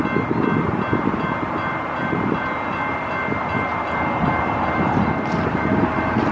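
BNSF freight train's lead diesel locomotive approaching, a steady low engine rumble with several steady high-pitched tones over it.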